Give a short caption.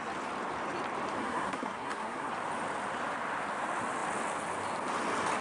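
Steady city road traffic: cars driving past on a wide street.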